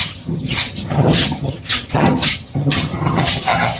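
A woman's animal-like vocal cries, short and low-pitched, among irregular sharp knocks, during a deliverance. The people present take her state for a spirit wanting to come out.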